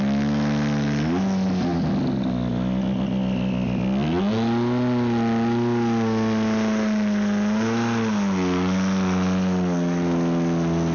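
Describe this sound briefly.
Hyundai i20 R5 rally car's 1.6-litre turbocharged four-cylinder engine idling steadily.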